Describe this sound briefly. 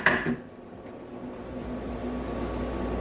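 Two bursts of quick, sharp knocks.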